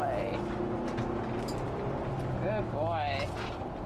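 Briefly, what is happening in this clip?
Ford Bronco under way, its engine and road noise heard from inside the cabin, growing louder over the stretch as it gathers speed.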